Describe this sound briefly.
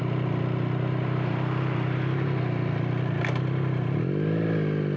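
2017 Triumph Street Triple 765RS inline three-cylinder engine through a Scorpion Serket Taper carbon exhaust.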